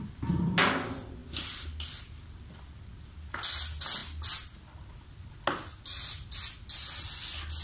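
Spray gun on a hose from a pressurised bottle of clear spray adhesive, hissing in short repeated bursts as glue is sprayed onto the board. The bursts start about three seconds in, after a few faint handling sounds.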